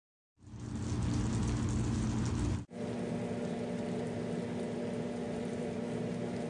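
Food frying in oil in a pan: a steady sizzle with a low hum beneath it, starting about half a second in and dropping out for an instant near three seconds.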